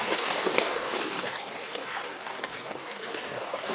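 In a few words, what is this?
dog splashing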